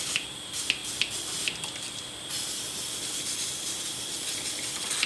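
Aerosol spray can spraying: a few short spurts, then about two and a half seconds in a steady hiss of spray that lasts nearly three seconds. The can had lost its propellant pressure and sprays again after being refilled with compressed air.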